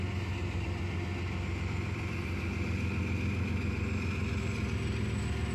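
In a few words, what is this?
diesel locomotive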